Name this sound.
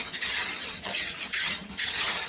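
frying crackers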